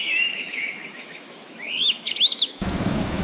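Small birds chirping in quick repeated calls, with an insect's high, rapidly pulsing trill behind them.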